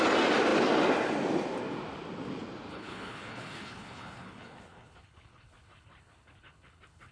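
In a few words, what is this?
steam locomotive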